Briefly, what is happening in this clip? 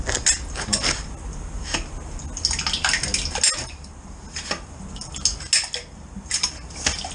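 Drain rod with a rubber plunger head being worked up and down in a manhole chamber flooded with sewage from a blocked drain: irregular sharp splashes and sloshing of the waste water.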